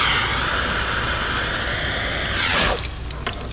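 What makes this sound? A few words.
torch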